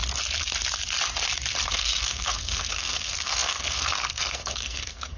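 Clear plastic wrap crinkling as fingers peel it off a plastic contact lens case: dense, continuous crackling that dies away near the end.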